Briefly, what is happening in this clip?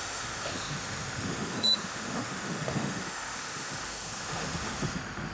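Steady outdoor background noise, with soft footsteps on concrete.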